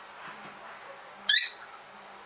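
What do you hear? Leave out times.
Peach-faced lovebird calling.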